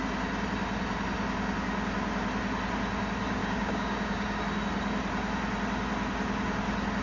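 Supercharged Ford F-150 engine idling steadily, heard from inside the cab as an even low hum.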